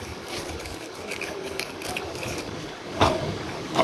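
Hand tool scraping and cutting at the rubber tread of a worn truck tyre casing, which is being prepared for retreading. A low, uneven scraping runs throughout, with two sharper strokes about three seconds in and near the end.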